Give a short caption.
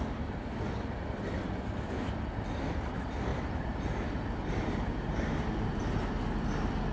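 Loaded freight train's coal hopper cars rolling past, wheels clicking over the rail joints.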